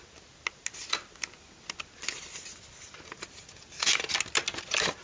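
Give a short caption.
A sheet of paper being folded and creased by hand: soft rustles and crackles of paper against paper and fingers pressing creases.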